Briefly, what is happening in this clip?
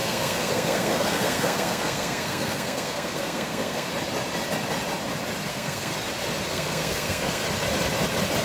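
Freight train cars rolling past at close range: a string of empty steel flatcars, with the steady noise of steel wheels on rail and a clickety-clack over the rail joints.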